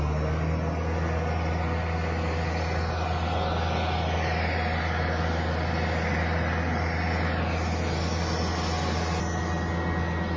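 Aircraft pushback tug's engine running with a steady low drone.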